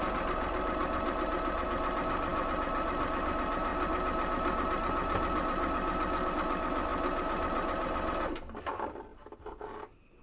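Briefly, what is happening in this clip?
Janome Skyline S3 computerized sewing machine stitching a straight seam through layers of cotton fabric.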